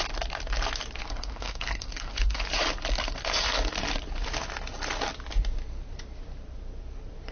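Silver foil trading-card pack (Panini Impeccable) being torn open and crinkled by hand: a dense run of crackling with a couple of louder tears in the middle, dying down about five seconds in.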